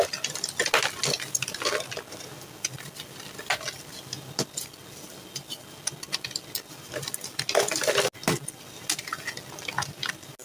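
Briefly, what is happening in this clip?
Soft, crunchy gym chalk hearts and blocks crushed and crumbled between bare hands.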